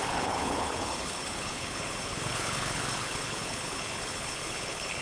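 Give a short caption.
Road traffic.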